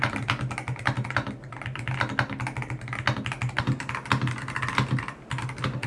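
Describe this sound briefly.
Fast typing on an Akko 5075S mechanical keyboard: a dense, continuous stream of keystrokes, with a low steady hum underneath.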